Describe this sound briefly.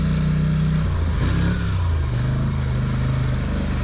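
ATV engine running steadily under load, its pitch dipping and rising several times as the throttle is eased and opened again.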